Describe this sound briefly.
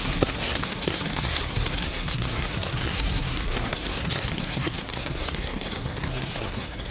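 Heavy rain drumming on a car's roof and windscreen, heard from inside the moving car, with a low steady engine hum and tyres hissing through standing water underneath.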